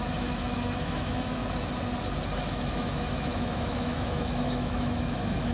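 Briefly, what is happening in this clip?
New Holland 2100 forage harvester and International 1066 tractor running steadily under load while chopping corn. The diesel engines and cutterhead make a continuous rumble with a fixed-pitch hum.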